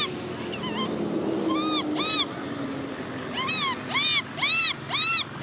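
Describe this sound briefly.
Baby macaque crying.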